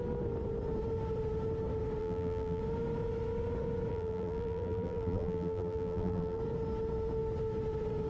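Motors and three-blade 7-inch propellers of an FPV quadcopter (Emax Eco II 2806.5 motors, HQ 7x3.5x3 props) running at cruise: a steady whine that wavers slightly in pitch as the throttle shifts, over a low rush of wind and prop wash.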